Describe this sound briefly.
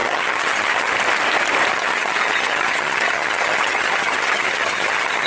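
Audience applauding steadily after a choir performance.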